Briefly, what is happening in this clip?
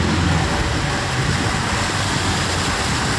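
Heavy rain and floodwater rushing across a street, a loud even hiss, with a car driving through the water.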